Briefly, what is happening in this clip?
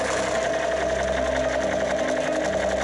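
Battery-powered toy gun's small motor running continuously with a steady buzz and a rapid, even rattle.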